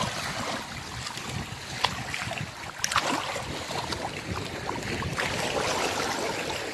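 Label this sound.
waves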